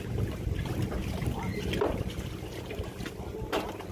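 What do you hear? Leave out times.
Steady low rumble of wind and river water around a small boat, with scattered light knocks.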